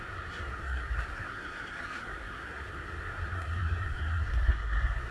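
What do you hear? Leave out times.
Underwater sound from a camera on creel gear: a steady drone throughout.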